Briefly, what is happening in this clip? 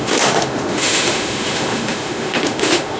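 Hands kneading and squeezing a big mass of floam slime packed with styrofoam beads.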